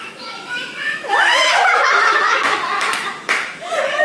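A high-pitched voice calling out in a rising sweep with no clear words, with three sharp hand claps about two and a half to three and a half seconds in.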